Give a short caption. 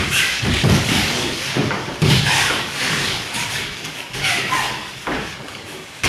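Bodies and bare feet hitting foam puzzle mats during aikido ikkyo takedowns: a string of dull thuds as a partner is taken face-down to the mat and pinned, with shuffling steps in between.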